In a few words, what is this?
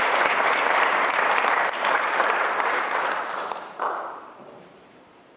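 applause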